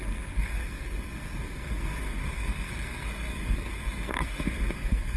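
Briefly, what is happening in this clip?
Wind buffeting the microphone of a parasailer's harness-mounted camera high in the air: a low rumble that rises and falls with the gusts.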